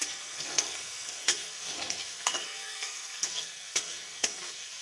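Chopped green chillies and garlic sizzling in a wok over high heat while a metal spatula stirs them, scraping and knocking against the pan at irregular intervals.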